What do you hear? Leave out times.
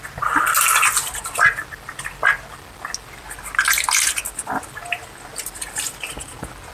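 Ducks dabbling in a steel bowl of watery feed: short bursts of rapid, wet, crackly bill-chattering and slurping, about ten of them, with quiet gaps between.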